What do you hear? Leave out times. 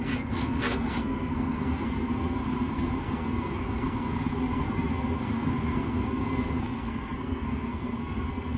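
Propane forge burner running with a steady drone.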